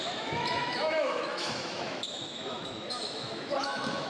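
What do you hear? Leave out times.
A basketball bouncing on a hardwood gym floor amid overlapping voices of players and spectators calling out, all echoing in a large gymnasium.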